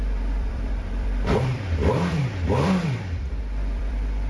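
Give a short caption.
2007 Suzuki Hayabusa's inline-four idling on its standard exhaust, a little bit quiet.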